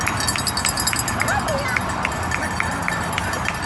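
Steady rhythmic hand clapping, about three and a half claps a second, with a voice calling briefly in the middle.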